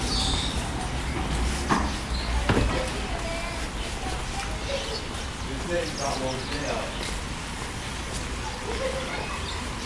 Lausanne, Parc Mon Repos - Lausanne, parc mon repos
Lausanne, Parc mon Repos, Bundesgericht